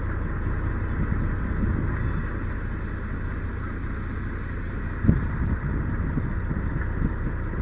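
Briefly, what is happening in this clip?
A vehicle engine running steadily at idle, with a few brief knocks close by.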